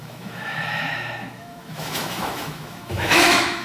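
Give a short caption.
A karateka performing Gankaku kata.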